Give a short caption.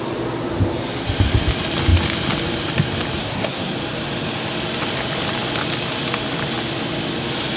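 Marinated duck breasts sizzling steadily on a hot grill grate.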